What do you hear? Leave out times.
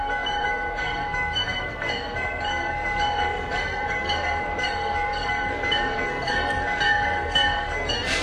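Diesel freight train passing: a low engine rumble with steady high ringing tones running throughout. There are a few sharp clanks.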